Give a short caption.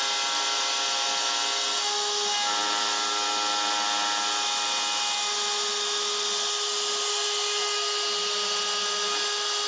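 CNC router spindle running with a steady high whine as its bit cuts a star groove into a wooden board, over a continuous hiss of cutting.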